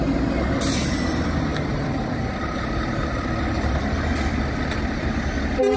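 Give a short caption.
Diesel trucks pulling away with their engines running steadily.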